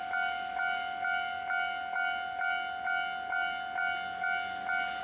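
Railway level crossing warning bell ringing steadily, about two strikes a second over a sustained two-note ring, signalling that a train is approaching and the crossing is closing.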